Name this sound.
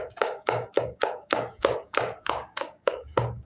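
hands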